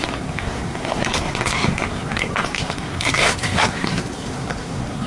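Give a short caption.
Paper wrapping on a parcel being cut with scissors and torn off by hand: irregular crinkling, rustling and tearing.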